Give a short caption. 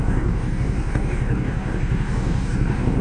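Motorcycle engine idling steadily, heard from the saddle as the bike creeps up to a fuel pump.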